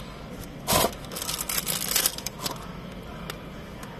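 Plastic packaging crinkling and rustling as it is handled: a short burst about a second in, then about a second and a half of denser rustling, and a couple of light clicks near the end.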